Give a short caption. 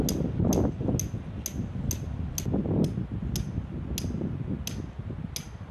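Wind buffeting the microphone.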